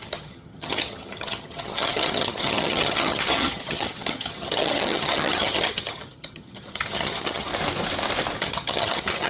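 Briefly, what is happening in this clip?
Wrapping paper being torn and crumpled as a present is unwrapped, in irregular rustling spurts.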